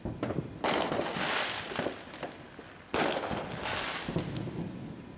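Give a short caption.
Fireworks going off.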